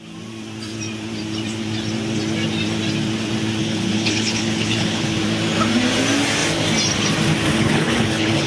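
Motor vehicle engines and street traffic running steadily, fading in from silence at the start; about midway one engine's pitch rises briefly.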